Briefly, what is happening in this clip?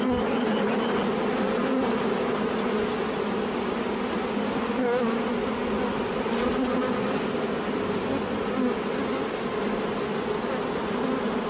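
Mass of honey bees buzzing: a steady, many-voiced hum from a crowded hive box.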